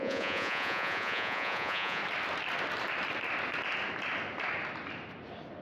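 A large audience of schoolchildren applauding, the clapping dying away about four and a half seconds in.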